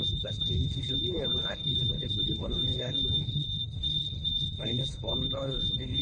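A voice talking over a steady high-pitched whine and a low rumble.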